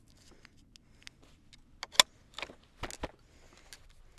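Metallic clicks and clacks of a Dreyse needle rifle's bolt action being worked by hand: a few light ticks, then a sharp click about two seconds in, followed by several more clacks close together.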